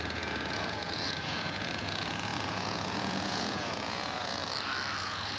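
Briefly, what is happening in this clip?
Petrol chainsaw engine running and revving, its pitch swooping up and down, over the steady low running of a pickup truck's engine.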